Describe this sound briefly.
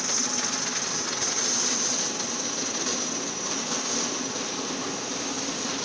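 Welding turning roll's electric lead-screw spindle drive running, its gear motor moving a roller carriage along the bed: a loud, steady mechanical running noise with a high-pitched whine and a constant light rattle of clicks.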